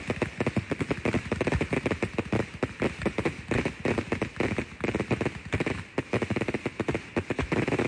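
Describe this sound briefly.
Ground-fired consumer fireworks going off.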